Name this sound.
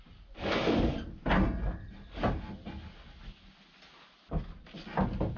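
wood knocking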